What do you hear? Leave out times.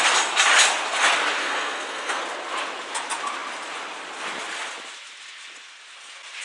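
Freight train tank cars rolling past, their wheels clicking over the rail joints.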